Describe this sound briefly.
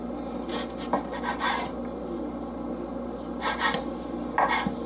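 Chef's knife slowly slicing cold cooked turkey on a wooden cutting board: soft, unevenly spaced scrapes of the blade through the meat and light taps on the board.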